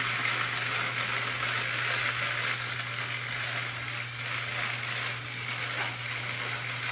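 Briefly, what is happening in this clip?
Battery-powered toy train running on plastic track, its small motor and gears making a steady, dense rattling whir over a low hum.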